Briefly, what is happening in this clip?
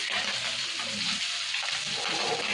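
Small puti fish (pool barbs) deep-frying in hot oil: steady sizzling with a dense crackle of popping oil.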